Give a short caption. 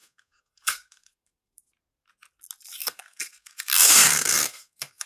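Clear adhesive tape (Scotch tape) pulled off the roll with a loud tearing rip and cut on a dispenser's small metal teeth.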